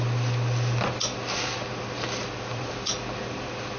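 Two short, sharp clicks, about a second and three seconds in, as a finger taps the Pipo S1 tablet's touchscreen. A low hum stops with a faint click about a second in.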